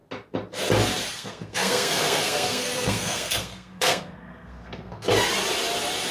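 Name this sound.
electric screwdriver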